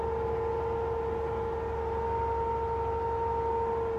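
Bedford Green Goddess fire engine running, loud and steady: a level whine over a low rumble, holding one pitch.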